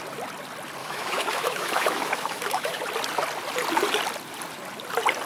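Small lake waves lapping on a sandy shore. Each wavelet washes up with a fizzing, crackling wash, and they swell and fade about every two seconds.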